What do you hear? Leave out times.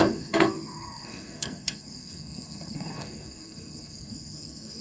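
A few sharp metallic clicks and knocks from a hand wrench against metal.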